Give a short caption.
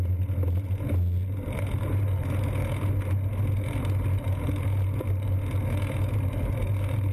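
Steady low rumble from a bicycle being ridden along a paved road, road vibration and wind picked up by a GoPro Hero 2 mounted on the seat post.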